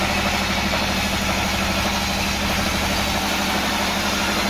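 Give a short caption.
Band sawmill running steadily, its blade cutting lengthwise through a wadang log.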